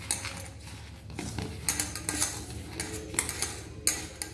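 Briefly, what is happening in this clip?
A hand mixing coarsely ground mung dal and powdered sugar in a stainless steel bowl: irregular clinks, taps and scrapes against the steel.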